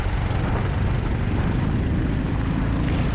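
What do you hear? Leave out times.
Racing go-kart's small engine running hard at speed, heard from on board the kart, with wind rushing over the microphone. The engine note stays steady.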